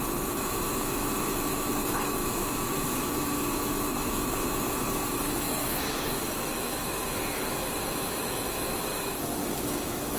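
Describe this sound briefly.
Pick-and-place machine running.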